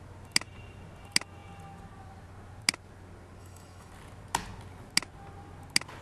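Computer mouse button clicked six times at uneven intervals, over a faint steady hum.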